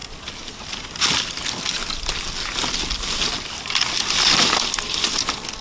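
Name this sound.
insect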